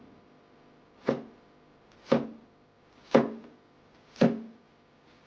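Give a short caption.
Chinese cleaver chopping through white radish onto a bamboo cutting board.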